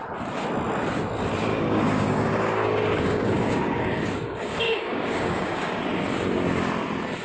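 A car passing close by on the road, its engine swelling to a peak about two and a half seconds in and fading away, followed by a smaller second swell of passing traffic near the end.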